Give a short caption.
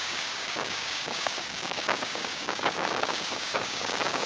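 Tropical-storm wind rushing and buffeting the microphone over wind-driven surf breaking against a seawall.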